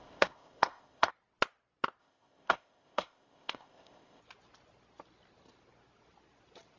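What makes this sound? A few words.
wood chopping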